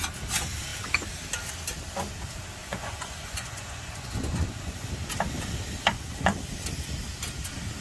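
Metal hand tools clinking against engine parts as a bolt is worked loose in an old car's engine bay: scattered sharp clinks, the loudest three coming between about five and seven seconds in, over a steady low rumble.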